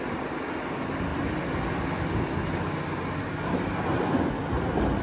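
Cat 6015B hydraulic mining excavator working: a steady engine and machinery rumble as it swings a loaded bucket over a dump truck, a little louder about three and a half to four and a half seconds in.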